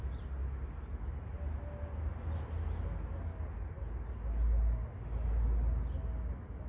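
Pigeons cooing softly over a steady low outdoor rumble that swells twice, loudest just past the middle.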